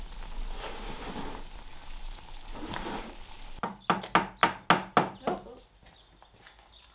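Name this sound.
hammer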